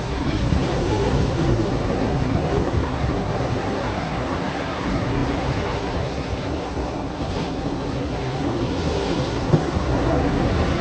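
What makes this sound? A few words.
ocean surf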